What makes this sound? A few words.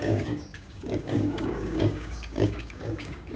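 pig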